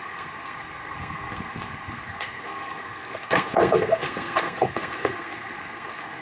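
Kraft cardstock being trimmed with a snap-off craft knife and handled on a cutting mat: faint scraping, a single click, then a short cluster of taps and clicks about three and a half seconds in, the loudest sounds here.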